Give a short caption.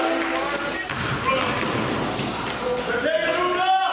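Basketball game sounds echoing in a large gym: a ball bouncing on the court, with indistinct voices of players calling out.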